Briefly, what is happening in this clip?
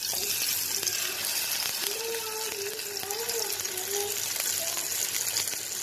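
Frozen minced-chicken burger patty sizzling in oil in a frying pan, a steady hiss.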